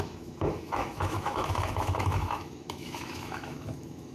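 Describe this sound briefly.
A spoon stirring and scraping a moist stuffing mixture in a plastic measuring jug, with irregular clicks and scrapes against the jug's sides and bottom and a few busier spells of quicker stirring.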